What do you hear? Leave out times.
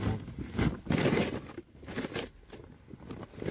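Rustling of clothing, nylon jackets and plastic bags being rummaged through by hand, in irregular bursts.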